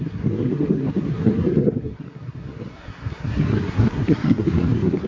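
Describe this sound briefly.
Gusty wind on the microphone: a low rumble that keeps swelling and dipping.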